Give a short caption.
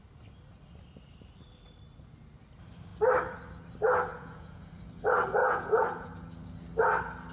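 A dog barking.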